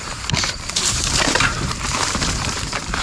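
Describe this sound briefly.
Enduro mountain bike ridden down a dirt trail: tyres crunching over dirt and rocks, with constant clicks and rattles from the chain and bike.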